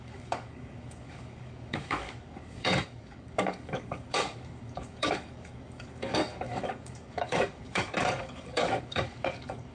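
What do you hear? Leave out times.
A spatula stirring and breaking up minced chicken simmering in a little water in a metal pot, with irregular knocks and scrapes against the pot, over a low steady hum.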